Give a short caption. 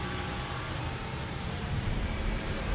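Busy city road traffic: cars and vans passing in a steady rumble.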